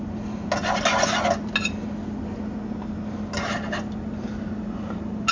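Metal kitchen utensils, including a whisk, scraping and clinking against a saucepan in a few short bursts, over a steady low hum.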